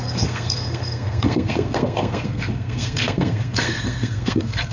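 A puppy's short, faint whimpers and grunts while playing, with scattered rustling and light knocks over a steady low hum.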